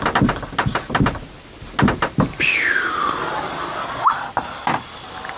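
Marker writing on a whiteboard: quick taps and strokes at first, then a long squeak falling in pitch as a line is drawn across the board, a short rising squeak and a last tap.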